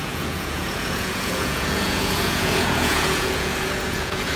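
Street traffic: a motor vehicle passing on the road, its engine and tyre noise swelling slightly around the middle.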